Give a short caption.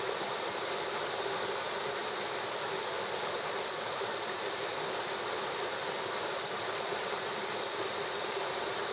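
Small forest waterfall pouring over rock ledges into a pool: a steady, unbroken rush and splash of falling water.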